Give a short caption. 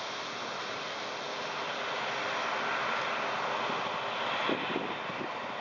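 Sea surf washing onto the shore, an even rushing that slowly swells louder, with wind buffeting the microphone.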